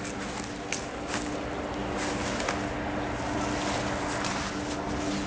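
A steady mechanical hum at a fixed pitch, with a few scattered light clicks over it.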